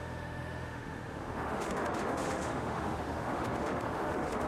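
An engine running steadily; from about a second in, loud wind buffeting on the microphone covers it, with scattered sharp clicks.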